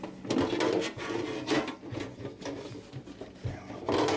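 The top cover of a cassette deck being slid and lifted off the chassis, scraping and clattering in several irregular bursts, the loudest near the end.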